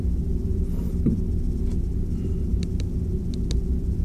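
Steady low electrical hum of the recording's background, with one short click just under a second in and a few fainter ticks after it.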